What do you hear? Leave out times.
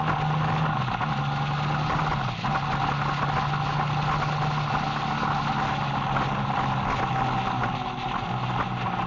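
BMW F800R parallel-twin motorcycle engine under way.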